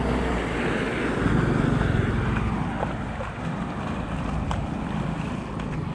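Wind rumbling and buffeting on the microphone over a steady outdoor hiss, with a few faint clicks.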